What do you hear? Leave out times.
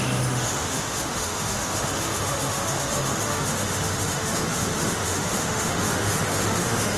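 Steady high-pitched buzzing of insects.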